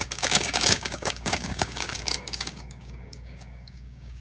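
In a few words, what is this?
card pack wrapper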